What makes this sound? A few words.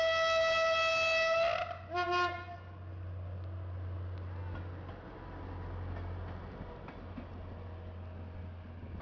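train horn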